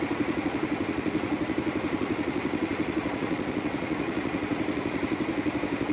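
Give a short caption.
Engine idling steadily, an even hum that holds the same speed throughout with no load or revving.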